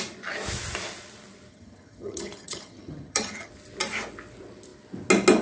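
A steel spatula knocking and scraping against a steel kadai while stirring a wet dal curry: a string of separate clinks and scrapes, with a quick cluster near the end.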